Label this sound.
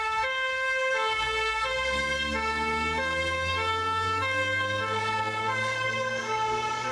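ambulance siren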